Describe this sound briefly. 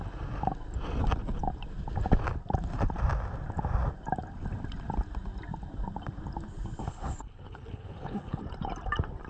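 Scuba diver breathing through a regulator underwater: bubbles gurgling and crackling, with a few hissing inhales.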